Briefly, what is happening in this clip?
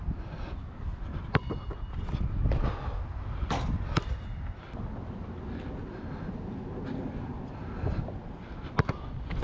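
Gusty wind rumbling on a head-mounted action camera's microphone, with irregular sharp knocks of a basketball bouncing on an outdoor hard court.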